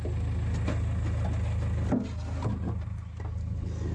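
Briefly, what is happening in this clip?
A heavy machine's engine running steadily with a low drone.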